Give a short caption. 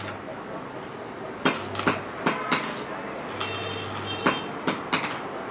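Electric arc welder tacking a steel mesh grille frame.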